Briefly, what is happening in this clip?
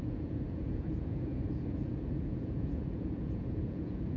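Cabin noise of an Airbus A320 in flight on approach: a steady low rumble.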